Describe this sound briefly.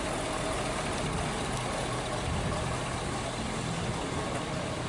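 Fire brush truck's engine idling steadily, a low even hum.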